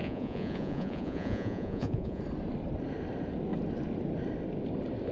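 Wind buffeting an action camera's microphone over water moving against a small boat at sea, a steady rushing noise, with one sharp knock about one and a half seconds in.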